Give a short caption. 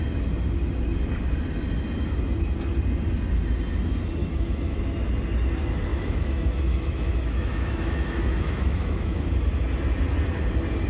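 Double-stack intermodal freight train of container well cars rolling past, its steel wheels rumbling steadily on the rails.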